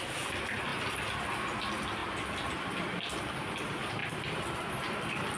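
Battered chicken leg pieces deep-frying in hot oil: a steady sizzling hiss with scattered small crackles, and a sharp click near the end.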